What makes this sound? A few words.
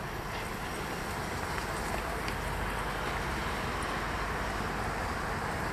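traffic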